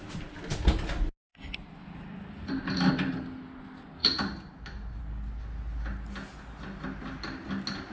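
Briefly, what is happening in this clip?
Clunks, knocks and clicks of a spoked motorcycle rear wheel being handled and mounted onto a wheel balancer.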